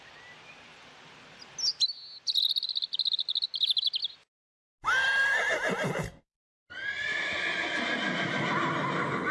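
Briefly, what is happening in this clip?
Raccoons chittering briefly.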